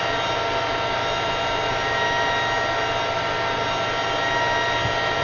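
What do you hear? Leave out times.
Steady background drone and hiss with several steady high whining tones, the kind of fan and electrical room noise a desk microphone picks up beside a running computer.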